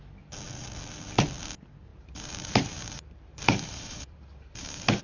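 Desoldering pump sucking molten solder from a circuit board's through-hole pins: four hissing bursts of suction, each roughly half a second to a second and a half long and each with a sharp click, with short pauses between them.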